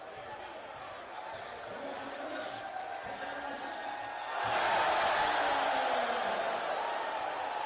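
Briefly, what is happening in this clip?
Crowd in a packed gym cheering.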